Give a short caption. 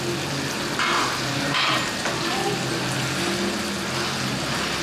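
Snail curry sizzling in a pan on a gas stove.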